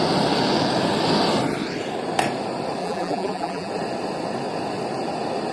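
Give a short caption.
Handheld gas torch burning with a steady rushing hiss while heating brass plates to solder brass bosses onto them.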